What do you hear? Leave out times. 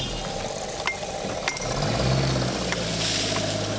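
Car engine running, heard from inside the cab, with two short, sharp blasts.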